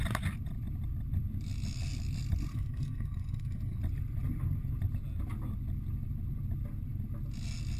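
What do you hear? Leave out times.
Steady low rumble of a small fishing boat at sea.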